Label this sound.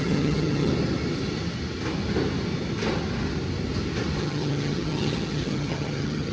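freight train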